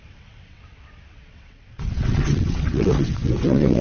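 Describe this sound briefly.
Wind on the microphone.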